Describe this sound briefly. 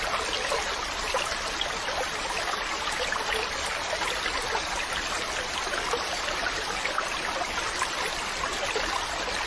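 Running water: the steady rush of a stream, with no change in character.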